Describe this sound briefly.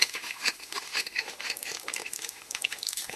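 Close-miked wet chewing and mouth sounds of someone eating soft, saucy kimchi stew with rice, full of small lip and tongue clicks and smacks.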